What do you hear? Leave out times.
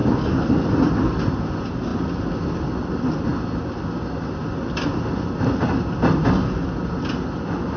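Korail rheostat-controlled (신저항) electric multiple unit running along the line, heard from inside the passenger car: a steady rumble of wheels on rails with scattered sharp clacks over rail joints.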